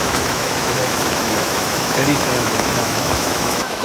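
Steady rain falling onto an umbrella held close, an even hiss with no break.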